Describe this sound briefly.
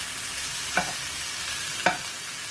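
Pork chunks browning in a little hot oil in a nonstick pan, sizzling steadily.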